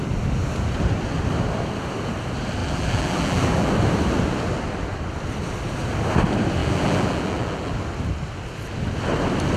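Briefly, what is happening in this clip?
Rough surf breaking and washing on a shingle beach, swelling and easing, with strong wind buffeting the microphone.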